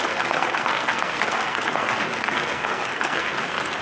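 Members of parliament applauding: steady, dense clapping in approval of the speaker's point.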